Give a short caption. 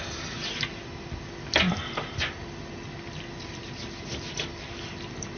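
Kitchen knife cutting raw chicken on a plastic cutting board: scattered taps of the blade against the board, a few sharper than the rest, over a steady faint hum.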